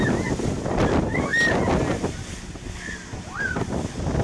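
Wind buffeting the microphone and water rushing and splashing around a small outboard-powered boat running fast over choppy sea, with a few short voice calls.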